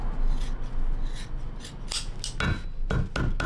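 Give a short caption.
Quick runs of hammer taps on leather over a block, each stroke sharp with a slight ring, in three bursts.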